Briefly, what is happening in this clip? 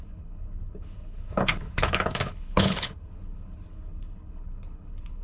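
Light metallic clicks and scrapes of a small screwdriver opening the pinched end of a strip of lead came.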